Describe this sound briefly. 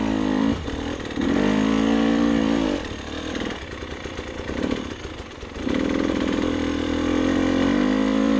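Dirt bike engine heard from the rider's seat, revving in four long bursts that rise and fall, with short drops toward idle between them.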